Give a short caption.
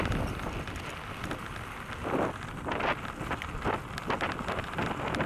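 Wind buffeting the microphone over the noise of a Blokart land yacht rolling across paved ground.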